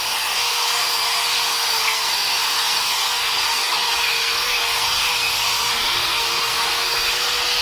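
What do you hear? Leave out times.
Angle grinder with a wire wheel running steadily, scouring surface rust off a cast-iron engine frame: a constant motor whine under a dense scratching hiss.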